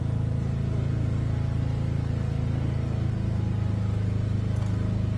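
Small motorboat's engine running at a steady speed, a low even drone that grows a little stronger about halfway through.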